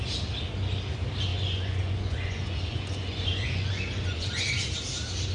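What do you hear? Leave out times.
A flock of caged cockatiels calling: many short, overlapping squawks and chirps, over a steady low hum.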